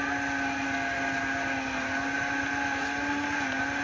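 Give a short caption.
Electric countertop blenders whirring steadily as they mix fruit shakes, a constant motor whine.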